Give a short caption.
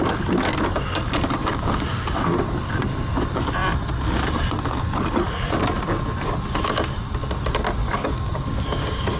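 Large brushless RC truck (Arrma Outcast 8S) running over dirt and grass: repeated knocks and rattles from the chassis and suspension.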